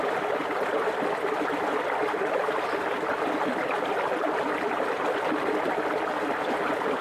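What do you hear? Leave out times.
Small creek's water running steadily, close to the microphone.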